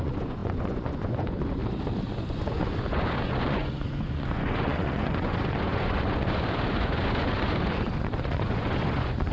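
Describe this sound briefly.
Motorcycle riding at road speed, its engine humming under heavy wind buffeting on the microphone.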